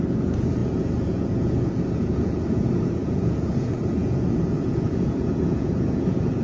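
Steady low hum of a car engine idling with the air conditioning running, heard from inside the cabin.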